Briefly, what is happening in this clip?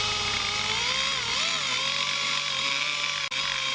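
Die grinder rough-cutting inside the exhaust port of a Vortec cast-iron cylinder head: a steady high whine whose pitch sags and wavers as the bit is pushed into the metal and eased off.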